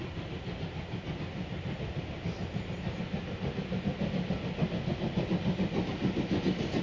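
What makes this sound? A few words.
steam locomotive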